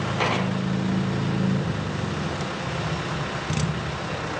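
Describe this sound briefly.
A 2003 John Deere 6403's four-cylinder turbo diesel runs steadily as the tractor drives on gravel and raises and lowers its front loader.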